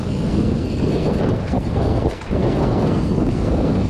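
Maxxis mountain-bike tyres rolling fast over a dirt and dry-leaf forest trail, under heavy wind buffeting on the camera microphone from the riding speed. The noise is steady, dipping briefly a little past halfway.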